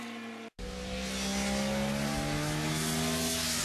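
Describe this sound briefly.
A high-revving engine accelerating hard through the gears.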